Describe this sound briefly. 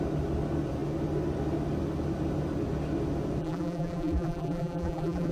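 Steady low hum and hiss of room background noise, with a few faint ticks.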